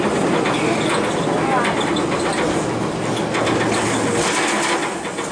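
Interior noise of a 2002 Blue Bird CS transit bus under way: its Cummins ISC six-cylinder diesel and Allison B400R automatic transmission running, with the body and fittings rattling. The engine's low drone comes up for a second or two past the middle.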